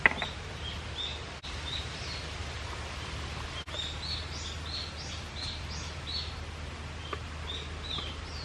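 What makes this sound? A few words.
bird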